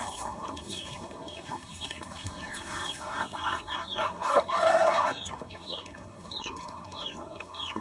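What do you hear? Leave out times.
Shamo chickens.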